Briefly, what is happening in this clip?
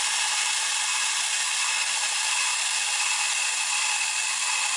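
A few light taps on a steel sheet.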